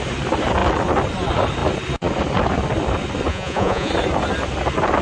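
A fishing boat's engine runs steadily at sea, with wind buffeting the microphone. The sound cuts out for an instant about two seconds in.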